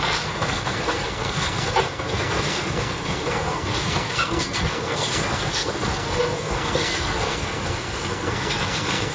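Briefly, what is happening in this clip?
Edison steam locomotive and its train running at speed, heard from the car right behind the engine: a steady rumble with wheels clicking irregularly over the rail joints.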